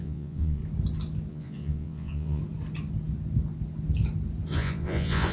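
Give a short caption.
Close-up chewing of soft seafood-boil food, with wet mouth smacks and clicks now and then.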